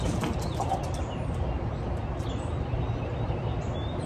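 Outdoor ambience: a steady low rumble with a few faint bird chirps over it, and a single short click about half a second in.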